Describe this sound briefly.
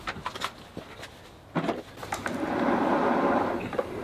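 Small old casters under a dumbbell cart loaded with adjustable dumbbells, rolling across a concrete floor with a rough, grinding rumble, in two pushes with a short pause between and a few knocks of the dumbbells shifting. Before that, the dumbbells are set down on the cart with light knocks. The casters roll poorly under the weight, and the owner suspects rough bearings.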